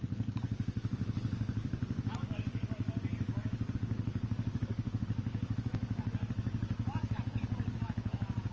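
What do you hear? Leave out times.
ATV engine running steadily at low revs close by, with an even rapid pulsing and no revving.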